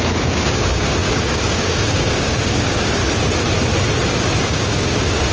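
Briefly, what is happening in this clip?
Steady rush of water from waterfalls and cascades on a mountain creek. The sound changes abruptly in level and brightness a few times as the view moves from one falls to another.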